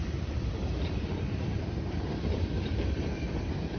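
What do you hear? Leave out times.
Loaded freight train of boxcars and covered hoppers rolling past close by: a steady low rumble with the clickety-clack of wheels over rail joints.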